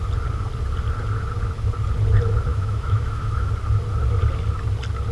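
Sit-on-top fishing kayak being paddled over shallow water: a steady low rumble of wind and water on the hull-mounted microphone, with faint paddle and water ticks and a faint steady hum.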